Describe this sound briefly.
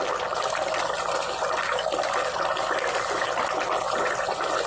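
Pot of pork humba simmering, its sauce bubbling with a faint, steady hiss.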